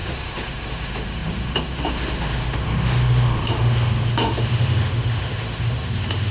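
A steel ladle stirring sliced okra around a metal kadai in hot oil, with a light sizzle and a few sharp clicks of the ladle against the pan, over a low steady hum.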